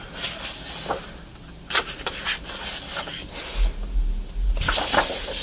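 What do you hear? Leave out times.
Pages of a large-format art book being turned by hand: repeated paper rustles and slides.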